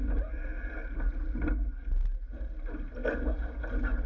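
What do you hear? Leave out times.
A sailing keelboat under way: wind buffeting the on-board microphone with a constant low rumble, water rushing along the hull, and scattered knocks and clicks from the crew working sheets and gear on deck.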